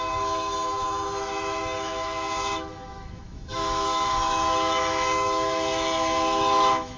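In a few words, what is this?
train horn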